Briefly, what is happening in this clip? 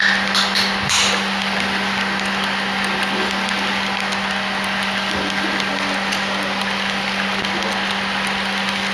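HO scale model freight cars rolling past on the track, their wheels clicking and clattering over a steady low hum.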